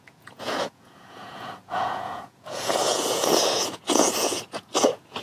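A person eating, breathing hard through the mouth around a mouthful of food: a series of breathy puffs and sharp intakes of air, one longer one about two and a half seconds in, then a short hummed 'mm' at the very end.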